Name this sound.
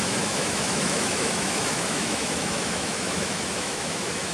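ocean surf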